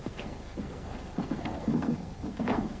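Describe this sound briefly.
Irregular footsteps, light knocks and rustling as a person moves about a small room carrying a cardboard box.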